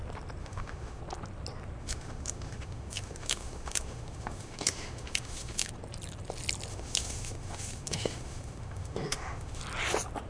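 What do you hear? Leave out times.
Bare hand mixing rice with palak paneer (spinach curry with paneer cubes): soft, wet, sticky squishes with small clicks and smacks.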